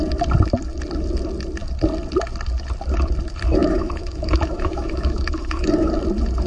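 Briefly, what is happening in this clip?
Seawater sloshing and gurgling continuously, with many small clicks and splashes.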